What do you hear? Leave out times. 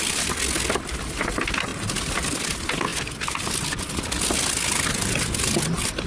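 Brush scrubbing petrol over a car's steel chassis rail, washing off Movil anticorrosive and sealant to degrease it for primer: continuous scratchy scrubbing with scattered clicks and taps.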